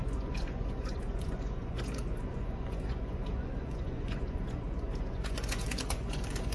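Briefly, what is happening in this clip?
A silicone spatula pushing dry boxed potato slices around a glass baking dish of sauce.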